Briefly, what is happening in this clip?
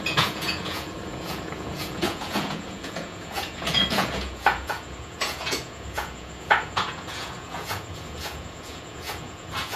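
Kitchen clatter: scattered, irregular knocks and clinks of a knife, utensils and dishes.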